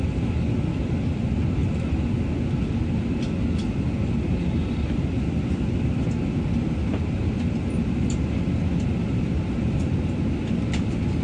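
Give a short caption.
Steady cabin noise of an Airbus A380 in flight, heard from inside at a window seat: a low, even rush of engine and airflow, with a few faint clicks.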